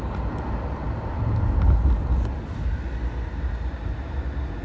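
Car driving, heard from inside the cabin: a steady low road and engine rumble.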